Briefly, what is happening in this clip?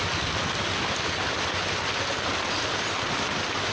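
Heavy rain falling steadily.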